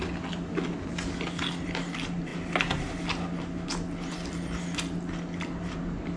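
A person chewing food close to the microphone: irregular small wet clicks and crunches, with a steady low hum underneath.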